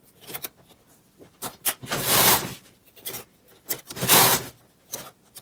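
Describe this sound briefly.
Brief rustling scrapes of hands working knitted fabric on a midgauge knitting machine's needle bed.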